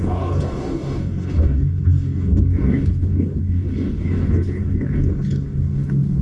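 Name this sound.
boat motor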